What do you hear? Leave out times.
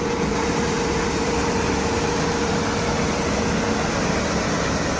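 John Deere W50 combine harvester running while its unloading auger discharges soybean grain.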